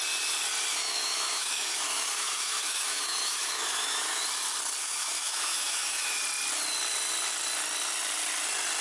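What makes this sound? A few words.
reciprocating saw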